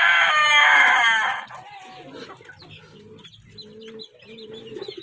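Desi rooster crowing, one long call that ends about one and a half seconds in, followed by quieter clucking and scattered calls from the flock.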